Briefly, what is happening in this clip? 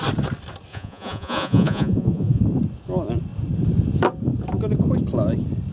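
Handsaw cutting through a softwood timber board in quick back-and-forth strokes, pausing briefly a few times.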